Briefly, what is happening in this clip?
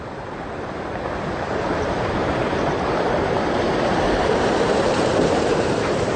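Water rushing over a low river weir.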